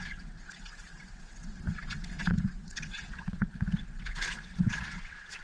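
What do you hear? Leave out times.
Fish being worked out of a wet gill net in a small boat: several sharp knocks against the boat, about five, over a steady wash of trickling water and rustling netting.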